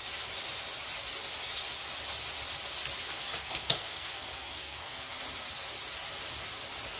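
Blended shallot, garlic and dried-shrimp spice paste sizzling steadily as it fries in a pan, with a few sharp crackles about three seconds in.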